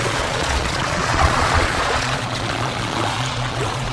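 Small waves lapping on a pebbly lakeshore: a soft, steady wash of water, with a faint low hum underneath.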